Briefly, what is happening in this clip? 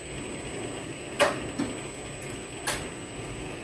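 Small metal parts of a Bosch diesel injector clicking and tapping against a stainless steel bench top as they are handled and set down.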